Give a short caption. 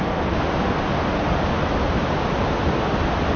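Steady rushing noise.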